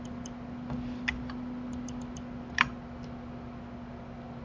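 Scattered light clicks of a computer mouse, one sharper click near the middle, over a steady low electrical hum.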